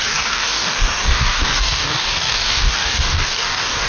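Small mountain waterfall splashing onto rock, a steady hiss of falling water, with a few low thumps over it.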